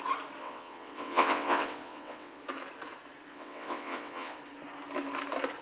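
Vertical slow juicer's motor running with a steady low hum, its auger crushing produce, with scattered short cracks and knocks.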